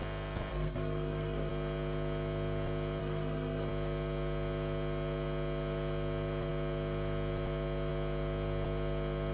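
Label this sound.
mains hum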